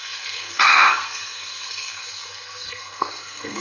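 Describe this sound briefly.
Metal spoon knocking and scraping against a metal cooking pot as tomatoes and spices are stirred into onions frying in oil, with a light sizzle.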